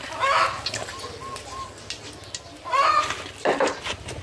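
Chickens clucking: a drawn-out call near the start and again about three seconds in, with a run of short clucks between. A couple of sharp knocks come near the end.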